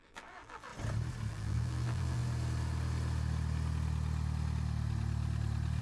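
VW Golf GTI Mk7's 2.0 TSI four-cylinder turbo engine starting about a second in, just after its high-pressure fuel pump has been replaced with an upgraded one, then settling into a steady idle.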